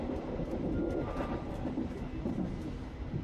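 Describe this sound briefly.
Electric commuter train running along the track: a steady hum under irregular clacks of the wheels over rail joints.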